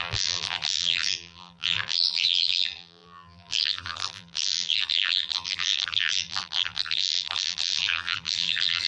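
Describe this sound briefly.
Budgerigars chattering and warbling in fast, busy runs of chirps and squawks, played as a lure or tutor recording.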